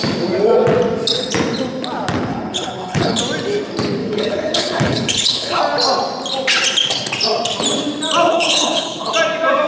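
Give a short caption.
A basketball bouncing repeatedly on a hardwood gym floor amid players' footfalls and indistinct shouts, echoing in the large gym hall.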